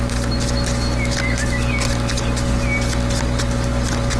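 Oracle cards being shuffled and handled: irregular light clicks and taps over a steady low electrical hum, with a few faint bird chirps about a second in and again near three seconds.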